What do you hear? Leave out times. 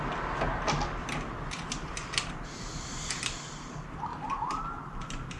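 Light metallic clicks and ticks of hand tools working a jammed screw in a folding bike's frame hinge.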